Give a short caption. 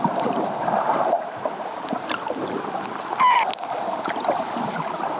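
Hydrophone recording of an unidentified underwater source, played over loudspeakers: a dense, continuous run of short cawing calls with scattered sharp clicks. The sound is clearly underwater and fairly close to the hydrophones, but marine researchers consulted could not say what makes it.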